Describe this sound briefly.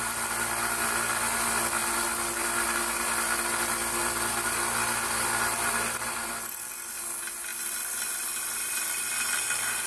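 Harbor Freight 1x30 belt sander running steadily while a hatchet's dull edge is ground on the belt.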